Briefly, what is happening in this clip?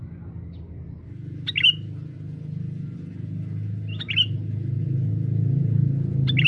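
Male sooty-headed bulbul (kutilang) calling.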